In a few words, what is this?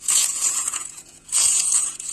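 crunchy snack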